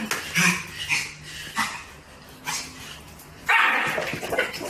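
Small puppy yapping: a string of short, sharp barks at uneven intervals, the loudest about three-quarters of the way through.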